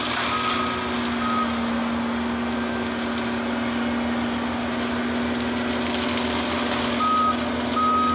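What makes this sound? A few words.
skid steer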